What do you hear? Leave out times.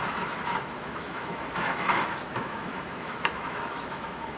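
Thin split-bamboo basket stakes being handled, brushing and clicking against each other in short rustling bursts.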